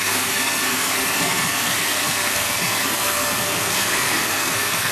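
Car wash vacuum running, a steady loud rush of suction through the hose as it cleans the van's floor.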